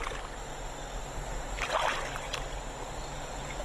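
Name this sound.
water splashing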